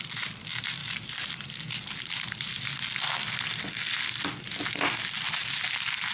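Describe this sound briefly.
Plastic bubble wrap crinkling and crackling as it is cut with small scissors and pulled off a nail polish bottle, with sharp clicks among the rustle.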